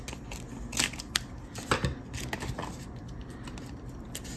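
Scissors cutting through a tape-wrapped cardboard mailer: a few sharp snips, the clearest about one second and two seconds in.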